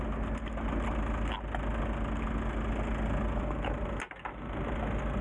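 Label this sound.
boat engine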